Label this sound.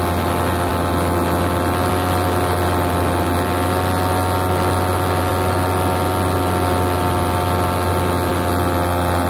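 paramotor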